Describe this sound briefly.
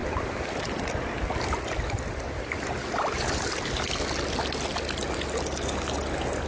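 Sea water swishing and trickling as a mesh fish trap is hauled up by its rope through shallow water, with faint clicks and a low rumble under it.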